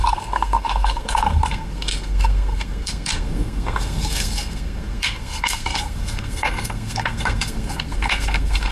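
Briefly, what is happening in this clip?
Plastic battery-pack housing being unscrewed with a hand screwdriver and pried apart: scattered light clicks, ticks and scrapes of the screwdriver and plastic case.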